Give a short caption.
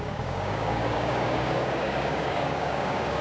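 JCB 3DX backhoe loader's diesel engine running steadily under load as the front bucket pushes and levels soil.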